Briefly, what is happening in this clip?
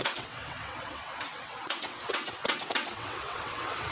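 Pneumatic staple gun firing into the sofa's wooden frame to fix black leatherette.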